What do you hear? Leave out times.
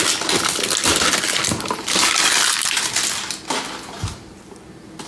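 Hands crinkling and tearing open the plastic and cardboard packaging of a trading-card hanger box.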